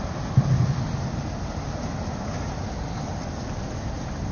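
Steady background noise of a city street, with a short low thump about half a second in.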